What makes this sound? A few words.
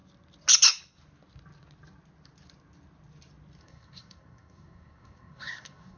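parrot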